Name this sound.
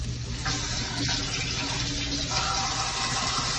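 water tap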